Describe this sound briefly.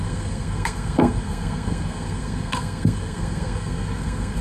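Wooden rolling pin clicking and knocking against a round wooden rolling board as puri dough is rolled out.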